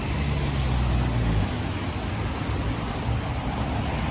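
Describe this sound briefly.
City traffic passing close by on wet asphalt: tyres hissing on the wet road over engine rumble.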